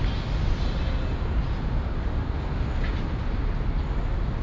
瑠公圳公園, Taipei City - Walking through the park
Walking through the park, Hot weather, Bird calls, Construction noise
Taipei City, Taiwan, 18 June